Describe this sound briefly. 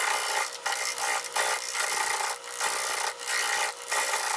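A turning tool cutting a freshly dug, wet sassafras root spinning on a wood lathe: a loud, rough scraping that comes and goes as the tool bites into the uneven root.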